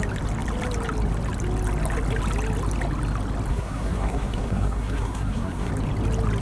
Soundscapes > Nature
A recording of water flowing through a stream in a park.
ambience, field, flowing, Re, recording, stream, water